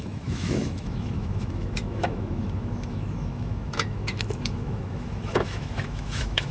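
Light metallic clicks and taps as a wire anti-rattle spring clip is worked onto a brake caliper, most of them in the second half, over a steady low hum.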